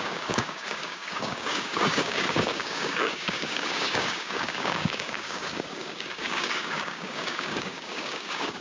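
Snowshoes and trekking poles crunching through deep snow in irregular steps, over a steady rustling hiss from pushing through snow-laden conifer branches.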